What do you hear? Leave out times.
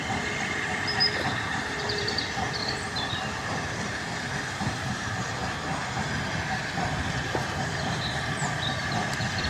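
Steam locomotive hauling a train of coaches, approaching and growing steadily louder, with a hiss of steam.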